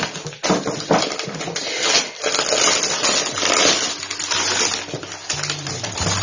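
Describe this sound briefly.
Thin clear plastic sheet crinkling and rustling irregularly as it is rubbed down with a cloth over a glued paper napkin, smoothing the napkin flat to press out air bubbles.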